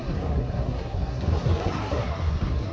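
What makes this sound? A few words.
surf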